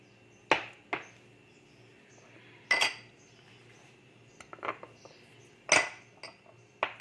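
Small glass bowls and a plate clinking and knocking against a countertop as they are handled and moved, several sharp knocks at irregular intervals.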